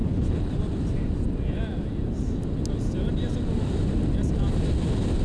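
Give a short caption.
Airflow buffeting the camera's microphone in flight under a tandem paraglider: a loud, steady low rumble.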